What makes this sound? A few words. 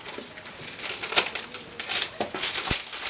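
adhesive tape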